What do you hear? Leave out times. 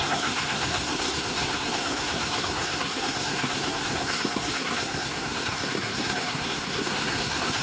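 Single-cylinder horizontal diesel engine running steadily with a rapid, even firing pulse, driving the sawmill.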